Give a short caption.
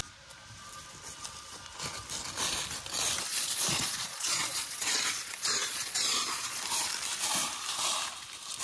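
Footsteps crunching through thick dry fallen leaves.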